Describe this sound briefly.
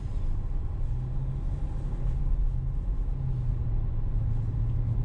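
Car driving at steady speed, heard from inside the cabin: a steady low rumble of road and engine noise.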